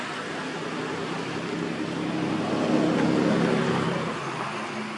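A motor vehicle passing by, growing louder to a peak about three seconds in and then fading away.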